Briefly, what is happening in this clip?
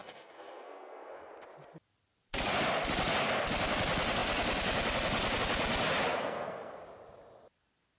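AKS-74U carbine (5.45×39 mm) firing full auto. First comes a quieter, muffled stretch of continuous fire.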